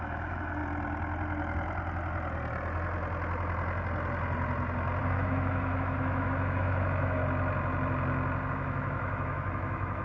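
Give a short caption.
Belarus 510 tractor's diesel engine running steadily as it pulls a cultivator through flooded rice-paddy mud.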